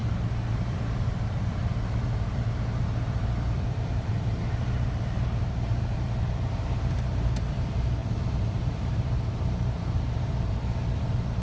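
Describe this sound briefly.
Light single-engine propeller aircraft's engine and propeller, heard from inside the cockpit, running steadily on final approach.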